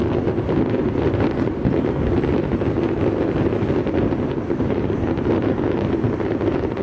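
Steady wind rushing over the microphone, with a dense fine crackle of fireworks running through it.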